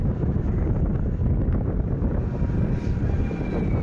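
Wind buffeting the microphone of a camera carried on a moving vehicle, a loud, gusty rumble over road and traffic noise.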